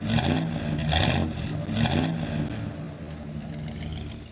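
Car engine revving three times in quick succession, then running on and fading out abruptly near the end.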